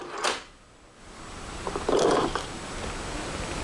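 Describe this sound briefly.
Playgo plastic baby activity table worked by hand: bursts of plastic clicking and clattering as gears, wheel and buttons are turned and pressed, and beads rattling in the clear roller.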